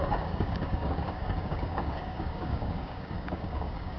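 Railway passenger coaches rolling slowly past, a low rumble of the wheels on the track with irregular clicks and knocks as the wheels cross rail joints.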